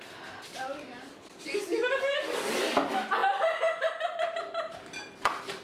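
Young women laughing and crying out in drawn-out vocal sounds, with a sharp smack near the end.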